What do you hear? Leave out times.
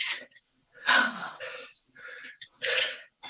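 A person breathing hard in a string of short, forceful exhales during dumbbell rows.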